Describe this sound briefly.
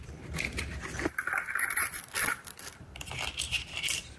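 Crinkling and tearing of the thin printed wrap and small packaging of a toy surprise capsule, coming in irregular bursts as it is peeled and opened by hand.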